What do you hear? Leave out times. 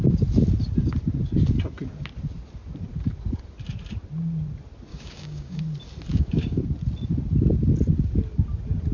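Cheetah feeding on a carcass.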